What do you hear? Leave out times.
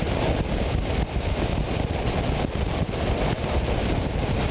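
Wind rushing over an externally mounted camera on a City-EL electric microcar driving at speed, with tyre noise on asphalt.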